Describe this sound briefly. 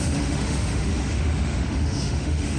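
Autorack freight cars rolling past close by.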